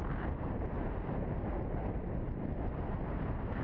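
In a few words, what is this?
wind noise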